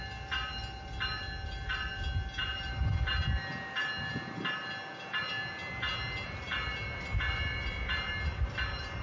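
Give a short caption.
Grade-crossing bell ringing in a steady, even repeat as an Amtrak ACS-64 electric locomotive approaches.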